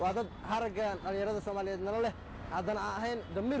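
A man speaking, with street traffic running in the background.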